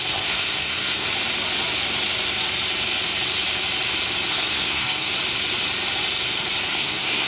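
Diesel engine of a Mercedes-Benz city bus idling at close range: a steady, hissing drone that does not change.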